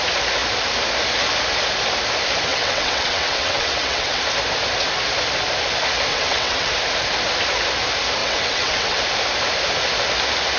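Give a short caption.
Steady rushing of water, an even hiss that does not change, with no distinct animal calls standing out.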